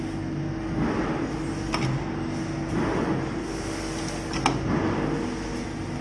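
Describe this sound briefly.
Pneumatic pad printing machine cycling: a steady mechanical hum, with short air hisses and a few sharp clacks as the silicone pad moves up and down between the ink plate and the part.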